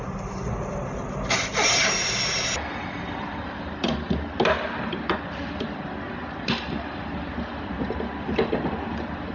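Air hissing out of a car tire's valve stem for about a second as the valve is opened, followed by a handful of sharp metallic clanks as the wheel is clamped onto a tire changer's threaded centre shaft with a cone and hub nut.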